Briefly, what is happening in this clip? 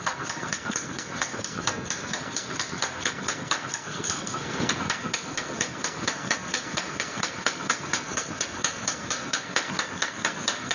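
A 50 kg pneumatic power hammer running steadily.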